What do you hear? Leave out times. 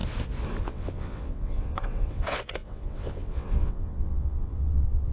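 A bolt-action rifle being loaded and fired: a few short metallic clicks as a cartridge goes in and the bolt is worked.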